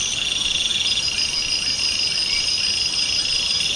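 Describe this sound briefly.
Night chorus of calling insects.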